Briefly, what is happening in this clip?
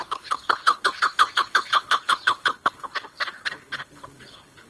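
Chukar partridge calling.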